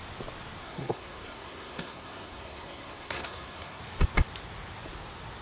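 Steady rain with scattered drips, and a brief rattle followed by two sharp knocks in quick succession about three-quarters through.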